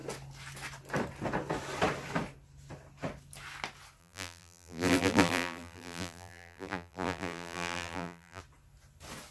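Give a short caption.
Harbor Freight plastic parts storage cases being slid into the wooden slots of a shelf rack: repeated irregular scrapes, clacks and knocks of plastic against wood.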